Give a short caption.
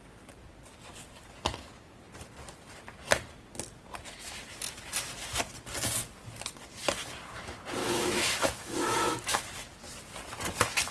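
Vintage paper pages and fabric layers of a handmade junk journal being turned and handled: stop-start rustling and crinkling of paper, with a few sharper flaps as pages and tags are flipped over.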